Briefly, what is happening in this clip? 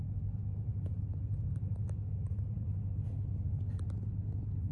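British Shorthair mother cat purring steadily in a continuous low rumble as her newborn kittens nurse, with faint scattered small clicks from the kittens suckling.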